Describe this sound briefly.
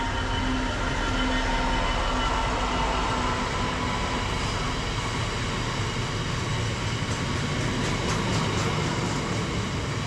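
DB Cargo Class 66 diesel-electric locomotive passing close by.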